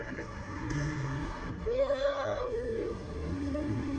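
A rider's voice: one high, held cry about two seconds in that slides up, holds and drops away. A steady low hum and a wash of noise run under it.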